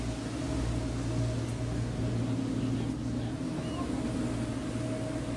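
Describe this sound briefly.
A tour boat's engine running steadily underway, a constant drone with a steady whine over it, mixed with wind and water noise.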